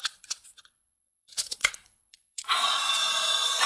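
Light clicks as a battery is seated in a lightsaber chassis, then about two and a half seconds in the Crystal Focus 10 (CFX) soundboard powers up and plays its boot sound through the 28 mm speaker for about a second, stopping abruptly.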